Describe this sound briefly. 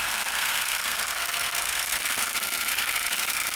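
Märklin H0 model train, a V200 diesel locomotive pulling coaches, running on the layout's track: a steady rattling whir of wheels on the rails and the electric motor.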